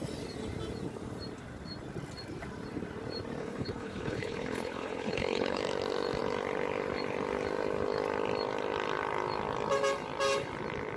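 Motorcycle engine under way, with road and wind noise: it accelerates, its pitch rising over a few seconds, then holds steady. Two short horn toots come near the end.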